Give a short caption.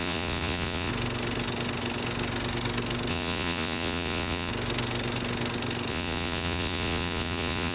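A film projector running steadily, a constant mechanical hum and whirr that does not change.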